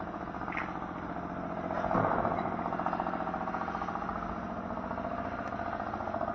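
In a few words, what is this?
engine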